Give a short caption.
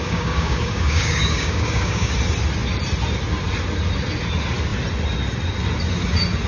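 Train rolling through a curve: a steady low rumble of wheels on rail, with faint high wheel squeal now and then.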